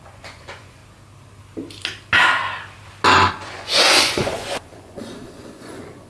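A man finishing a drink: a breathy exhale, then a loud sharp knock on the wooden table about two and a half seconds in, followed by a short rustling rush of noise.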